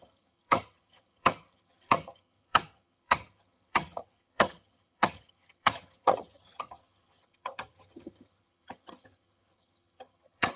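Chopping wood, a sharp stroke about every two-thirds of a second. The strokes pause for about two and a half seconds past the middle, then resume.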